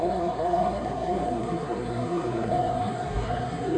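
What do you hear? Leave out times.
Slab-flattening machine running: a steady mechanical whine with a few held pitches over a noisy rush.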